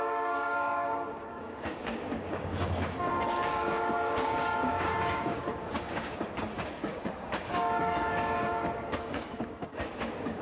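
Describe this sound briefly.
A train sounds three long blasts of its horn or whistle, a chord of several notes, over the steady rumble and clickety-clack of wheels running over rail joints.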